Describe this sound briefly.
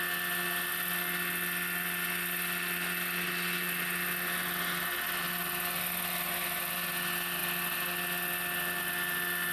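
Electric RC scale model helicopter (Bo 105, driven by a Hacker 12S electric motor) flying and hovering low: a steady high whine from the motor and gearing over the whir of the main and tail rotors.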